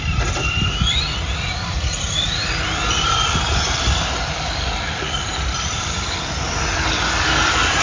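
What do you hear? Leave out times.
Several 1/10-scale electric RC touring cars running on concrete, their motors whining up and down in pitch as they speed up and slow down.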